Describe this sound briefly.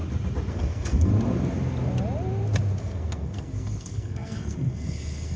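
Low, steady rumble of a car heard from inside its cabin, with a few light clicks and knocks.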